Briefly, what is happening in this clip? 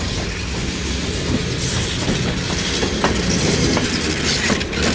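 Railroad passenger cars rolling past close by: a steady rumble of steel wheels on rail, with irregular clicks and clanks as the trucks cross rail joints.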